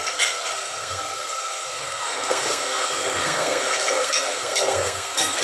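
Masala frying in a metal pot on a gas stove with a steady sizzle, while a spatula stirring it knocks and scrapes against the pot a few times.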